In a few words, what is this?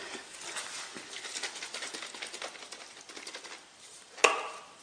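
spray can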